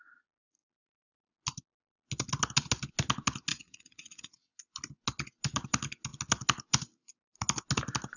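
Typing on a computer keyboard: near silence at first, a single keystroke about one and a half seconds in, then a fast, continuous run of key clicks.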